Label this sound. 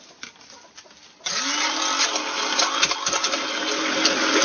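immersion blender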